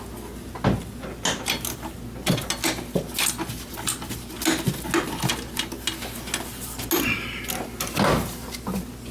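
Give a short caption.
Ratchet wrench clicking and metal tools clinking in scattered bursts as the bolts joining the turbocharger to the exhaust manifold are undone.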